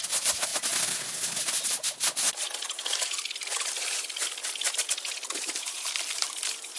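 Hand brooms sweeping dust and dirt off a dirt ground and the tops of wire cages: a steady run of quick, scratchy brushing strokes.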